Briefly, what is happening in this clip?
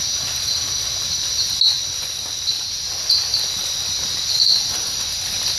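Night insect chorus: a steady high-pitched trill from many insects.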